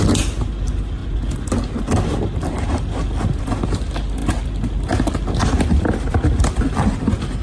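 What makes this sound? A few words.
cardboard box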